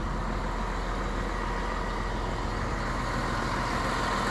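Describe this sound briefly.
Caterpillar D6R crawler dozer's six-cylinder diesel engine idling steadily, a continuous low hum with a faint whine.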